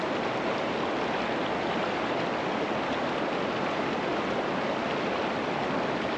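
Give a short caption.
River water rushing steadily, running high with a strong current.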